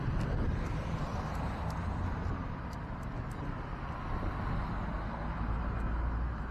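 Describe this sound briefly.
Outdoor street sound: a heavy, uneven rumble of wind buffeting the microphone over passing road traffic.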